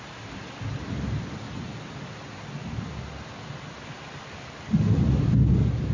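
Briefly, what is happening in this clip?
Thunderstorm.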